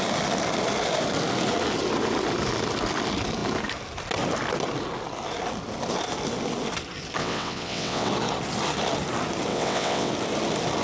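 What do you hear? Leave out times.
Skateboard wheels rolling over street asphalt in a steady grinding hiss, broken by a few sharp clacks of the board.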